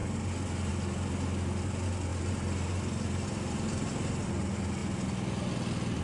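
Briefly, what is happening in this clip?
Engine of a homemade karakat all-terrain vehicle running steadily under load as it drives along a dirt track, its note rising and falling a little.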